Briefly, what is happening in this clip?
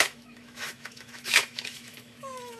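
A cardboard slime kit box handled on a counter.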